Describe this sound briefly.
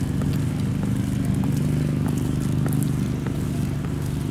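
High-heeled boots clicking on a paved path at a walking pace, sharp separate heel strikes, over a steady low hum.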